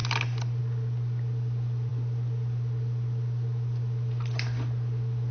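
A steady low hum, with a few short clicks at the start and again about four and a half seconds in.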